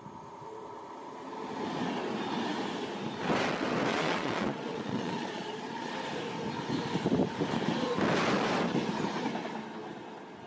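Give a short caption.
Class 390 Pendolino nine-car electric train passing close at speed.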